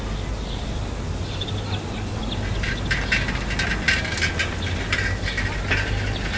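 Small birds chirping, faint at first, then a busy run of quick, sharp chirps from about halfway in, over a steady low hum.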